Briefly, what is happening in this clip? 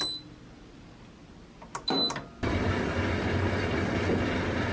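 A front-loading washing machine being started.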